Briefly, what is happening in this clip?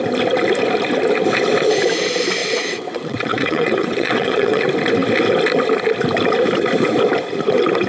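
Scuba regulator breathing heard underwater.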